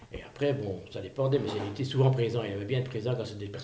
Genappe, Belgique - The moulder
Testimony of bernard Legrand, a moulder, or perhaps consider him as a sculptor, who made an excellent work in a nitriding factory.